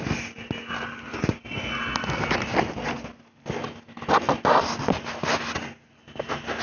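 Scattered tapping, scraping and rustling as a thin stick dabs black paint onto a lump of set cement, with two sharp knocks, one about one and a half seconds in and one about five seconds in. A steady low hum runs underneath.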